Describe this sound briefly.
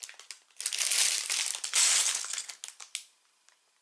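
A thin plastic bag full of Lego bricks crinkling loudly as it is handled, in two spells, with the loose bricks inside clicking against each other between them.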